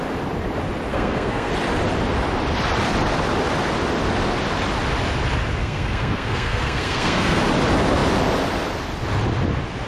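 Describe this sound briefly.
Ocean surf breaking and washing in the shallows, with wind buffeting the microphone.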